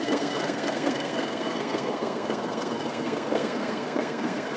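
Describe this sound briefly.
Nilgiri Mountain Railway passenger carriages rolling slowly past, the wheels clicking irregularly over the rail joints.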